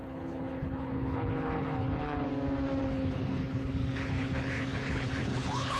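Propeller aircraft engine droning steadily, its pitch sliding down as the plane passes overhead. A few short whines come in near the end.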